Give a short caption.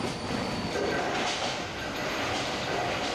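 Alstom Metropolis AM5-M2 metro trains: one approaches and passes close on open track.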